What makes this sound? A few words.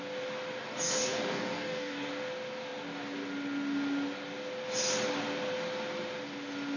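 hum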